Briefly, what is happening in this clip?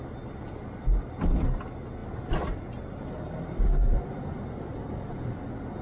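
A car driving, heard from a dash camera: a steady low rumble of road noise.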